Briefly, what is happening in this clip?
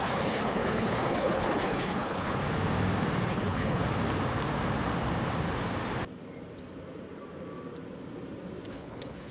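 Gotha T2-62 two-axle tram running along street track and through a curve, a steady rolling rumble with faint tones.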